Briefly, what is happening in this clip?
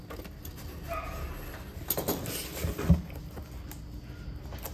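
Boxes being handled and opened by hand.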